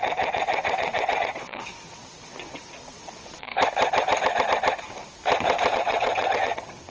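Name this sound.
paintball marker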